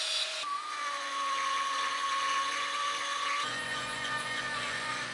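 An angle grinder's disc grinding the end of a steel tube for about a second. Then a die grinder whines at high speed as its carbide burr shapes the coped end of the 1.5-inch tube, with a rougher, lower grinding joining in about three and a half seconds in.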